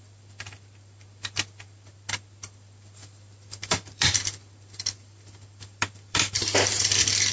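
Small clicks and taps of a precision screwdriver and tiny screws against an open laptop's metal case and parts, growing busier, with one sharp click about four seconds in. About six and a half seconds in, a dense clicking rattle of small metal parts begins and carries on.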